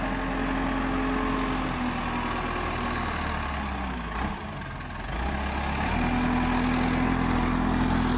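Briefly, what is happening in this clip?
Diesel engine of a JCB 214 backhoe loader running steadily as the front bucket pushes dirt back into the hole.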